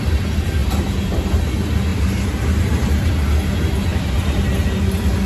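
Freight cars of a long manifest train rolling past at close range: a steady low rumble of steel wheels on rail, with a faint steady hum running through it.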